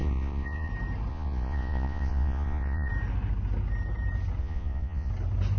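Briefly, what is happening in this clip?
Diesel engines of heavy earthmoving machinery running.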